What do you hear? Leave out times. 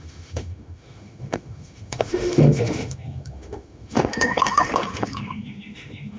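Metal spoon tapping and clinking against a drinking glass as salt is spooned into water and stirred in.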